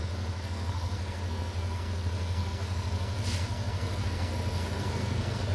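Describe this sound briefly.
Diesel locomotive hauling a passenger train approaches and passes.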